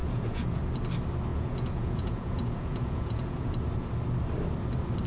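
About a dozen light computer mouse clicks, spaced unevenly and some in quick pairs, over a steady low hum.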